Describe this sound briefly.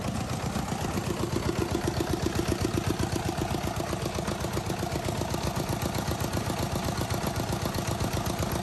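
Yanmar F8 single-cylinder diesel engine running steadily with an even beat of exhaust pulses.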